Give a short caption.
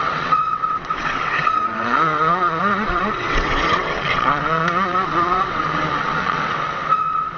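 KTM 150 SX two-stroke motocross engine revving hard, its pitch climbing and dropping back over and over as the throttle is opened and shut through the turns and jumps, with a few brief lulls when the throttle is closed.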